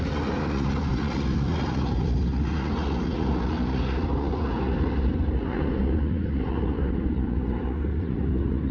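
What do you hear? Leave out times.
Jet engines of a Boeing 737-800 at takeoff thrust as it rolls down the runway and lifts off.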